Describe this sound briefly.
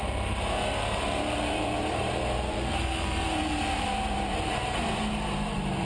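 1974 AMC Javelin AMX race car's V8 engine, heard from inside the stripped cockpit, run hard around a road course. It is loud throughout, with the engine pitch climbing and dropping back again and again as the car accelerates, shifts and brakes.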